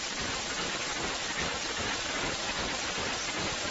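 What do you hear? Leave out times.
Loud, steady hiss like static or white noise, strongest in the high end, with no tune or beat.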